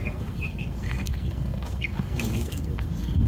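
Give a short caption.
Young white broiler chickens peeping in short, high chirps, several scattered through the time, with a few sharp clicks as they peck at their dish.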